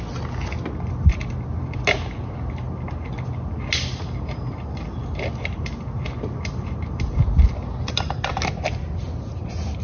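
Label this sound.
hardware handling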